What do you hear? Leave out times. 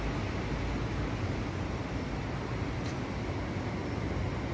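Steady low rumble of distant city traffic.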